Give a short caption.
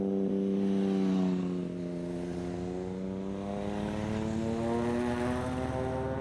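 Motorcycle engine running close by as the bike rounds a hairpin bend.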